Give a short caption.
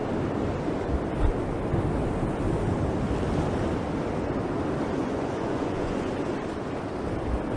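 Ocean surf.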